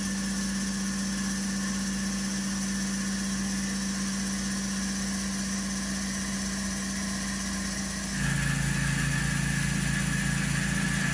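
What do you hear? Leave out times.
A Tormach 1.5 HP CNC mill running a Kennametal HARVI III six-flute end mill through Inconel 718 under spraying flood coolant: a steady machining hum with held tones.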